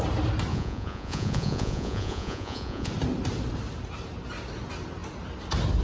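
Gloved punches thudding into a hanging heavy punching bag in a steady run of blows, with a louder thump about five and a half seconds in as a kick lands on the bag.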